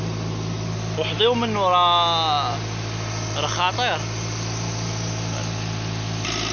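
Gas-fuelled irrigation pump engine running steadily with a constant low hum while it pumps water.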